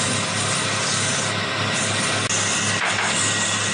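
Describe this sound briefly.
Sandpaper pressed by hand against a wooden vase spinning on a wood lathe: a steady rubbing hiss over the hum of the lathe's motor.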